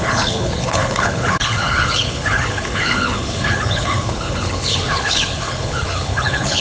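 Flock of wild geese calling overhead: many overlapping honks, with the call of a greater white-fronted goose (speckle belly) among them. Two sharp clicks about half a second in.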